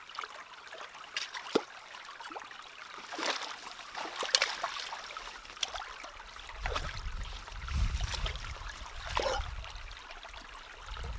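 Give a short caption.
Shallow rocky stream trickling, with frequent small splashes as someone wades barefoot and reaches into the water among the stones.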